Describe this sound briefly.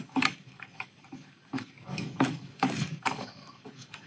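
Plastic handling noise from a USB charger and cables.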